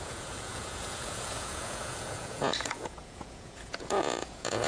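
Handling noise: three short bursts of rubbing and knocking, about halfway through and twice near the end, over a faint steady hiss.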